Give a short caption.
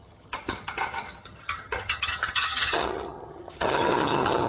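Metal frame pulled from a river clanking and scraping against a metal bridge railing as it is hauled over.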